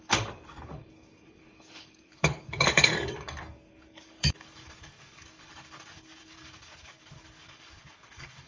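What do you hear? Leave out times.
Metal pan supports of a gas hob clattering as they are lifted off and set down on the worktop.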